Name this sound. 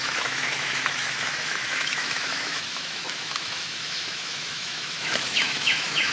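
birds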